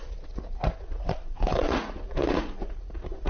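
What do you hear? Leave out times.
Ice being bitten and chewed, a block coated in matcha powder.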